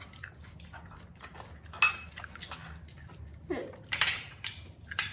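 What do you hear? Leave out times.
Scattered light clicks and knocks from plates and a plastic baby bottle being handled on a tiled floor.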